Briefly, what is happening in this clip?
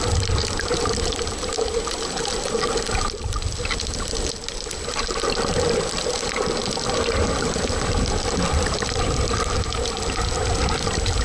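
Underwater sound picked up by a camera held below the surface on a coral reef: a muffled rumble and swish of moving water with a steady hum and a constant crackle of tiny clicks.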